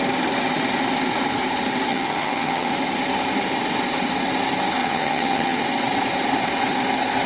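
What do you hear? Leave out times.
MSN 70 aluminium foil and stretch film rewinding machine starting up.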